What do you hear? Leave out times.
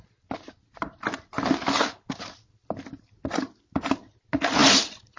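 A thick, dough-like paste being stirred and scraped in a plastic basin.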